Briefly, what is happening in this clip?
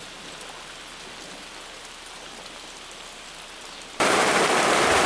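Heavy thunderstorm rain falling steadily on waterlogged, flooded ground.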